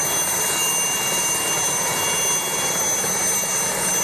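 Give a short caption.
Alouette III helicopter on the ground with its turbine engine running and rotors turning. A loud, steady rushing noise with several high, steady whining tones held throughout.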